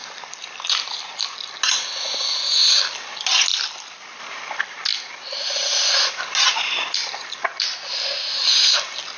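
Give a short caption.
A person eating spicy stir-fried instant noodles: irregular wet chewing, mouth smacks and short slurps.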